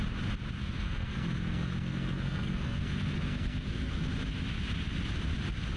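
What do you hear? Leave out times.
Sport motorcycle engine running at a steady cruising speed, with heavy wind rush over the camera's microphone.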